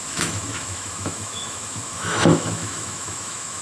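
Large knife cutting through the hard, russeted rind of a fully ripe Little Potato cucumber on a plastic cutting board: a few faint ticks, then one louder cut and knock of the blade about two seconds in.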